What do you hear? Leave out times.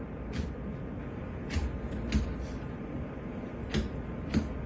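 A French bulldog's claws clicking and tapping irregularly on a hardwood floor as she steps about.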